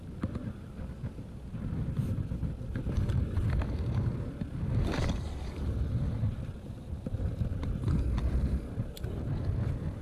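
Handling noise from casting a spinning rod: a low, uneven rumble, with one brief swish about halfway through as the rod is cast and a couple of light clicks from the reel near the end.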